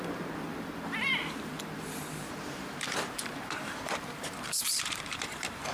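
A cat meows once, a short call that rises and falls, about a second in. Then comes a run of sharp clicks and taps, loudest about three and a half seconds in, as a plastic tub of dry cat food is set down on a wooden bench.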